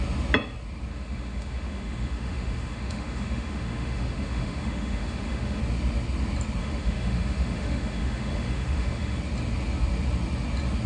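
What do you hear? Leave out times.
Steady low background rumble, with a few sharp clicks and light clinks in the last part.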